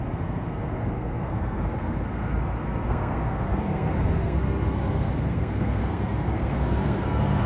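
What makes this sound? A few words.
traffic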